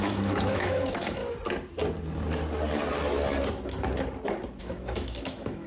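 Two Beyblade Burst tops, Guilty Longinus Karma Metal Destroy-2 and Rage Longinus Destroy' 3A, launched into a plastic stadium in a test battle. They spin with a steady whirr and clatter against each other and the stadium walls in rapid clicks for the first three and a half seconds or so, then the knocks thin out.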